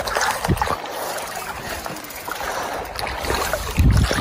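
Wind and water noise at the lake's edge, with a low thump about a second in and a louder low bump near the end, such as a gust or handling against the microphone.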